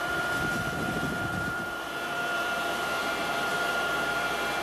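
Sikorsky HH-3 Pelican helicopter running, its twin turbine engines and rotor giving a steady high whine over a rushing noise, with some low rumbling in the first two seconds.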